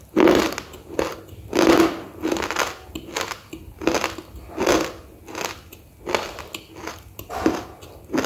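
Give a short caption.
Close-up crunching as a person bites into and chews a dry white clay bar.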